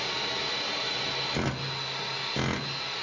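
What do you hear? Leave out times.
Oxy-fuel cutting torch hissing steadily as it heats and cuts away leftover bracket steel to trim it flush with the suspension beam.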